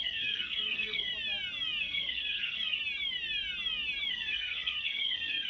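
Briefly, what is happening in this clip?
Department store fire alarm sounders on the outside wall sounding the evacuation alarm: a whooping pattern of quickly repeating falling sweeps.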